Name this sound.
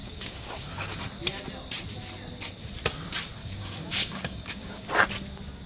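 background voices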